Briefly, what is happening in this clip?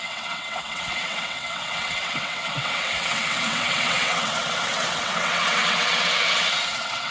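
Granular fertiliser poured from a plastic bin into a DJI Agras T40's spreader hopper.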